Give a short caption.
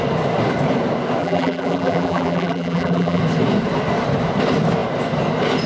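Aoimori Railway 701 series electric multiple unit running at speed, heard from inside the rear cab: a steady noise of wheels on rails with occasional clicks.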